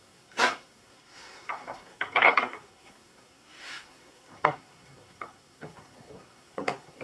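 Scattered knocks, clicks and short scrapes of a steel bolt and a hand file being handled at a wooden bolt-cutting jig, the loudest a short scraping cluster a couple of seconds in.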